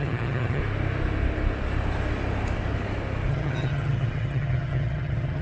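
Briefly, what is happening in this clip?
Car driving on town streets: a steady low engine drone with road and tyre noise.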